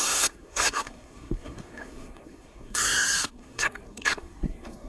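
Cordless drill driving bolts into metal inserts in the wooden rails, in short bursts: one at the start and another about two and a half seconds in. Sharp clicks and knocks of handling fall in between.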